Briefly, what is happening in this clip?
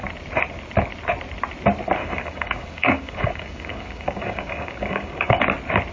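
Scissors snipping and crunching through thick layered cardboard and paper, in irregular sharp clicks and crackles.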